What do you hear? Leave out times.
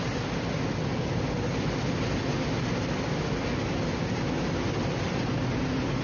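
Steady, loud noise of lithium battery recycling machinery running: an even hiss with a faint low hum beneath, unchanging throughout.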